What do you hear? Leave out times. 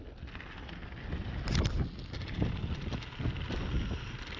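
Mountain bike running fast downhill over rough dirt trail: wind buffets the action camera's microphone while the bike rattles and knocks over the bumps.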